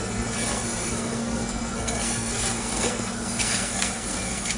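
Hands rubbing and tossing small dried trida pasta squares in a wooden bowl, a light dry rustle, over a steady low mechanical hum.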